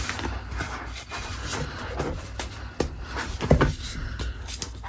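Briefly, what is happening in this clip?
Hands squeezing and crumbling dry reformed powder blocks in a bucket. It makes soft, gritty crunching and rustling.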